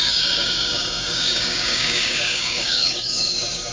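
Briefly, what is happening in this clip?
Kitchen knife edge ground against a wet, spinning 100-grit resin-bond diamond wheel on a Tradesman Edge grinder: a loud, steady hiss of steel on diamond that starts abruptly as the blade meets the wheel.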